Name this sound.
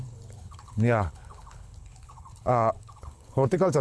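poultry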